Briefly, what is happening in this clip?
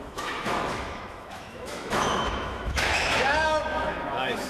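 Squash rally.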